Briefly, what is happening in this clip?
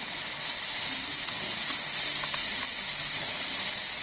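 Small oxy-acetylene welding torch flame hissing steadily while fusion-welding a seam in a steel motorcycle fender with filler rod.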